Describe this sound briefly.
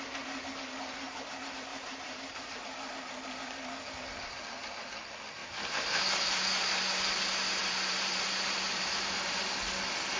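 Countertop blender running, puréeing hot squash soup in its heat-resistant jar.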